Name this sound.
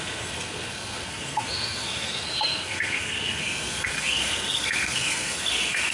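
rain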